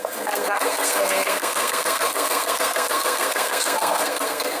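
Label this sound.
sewing machine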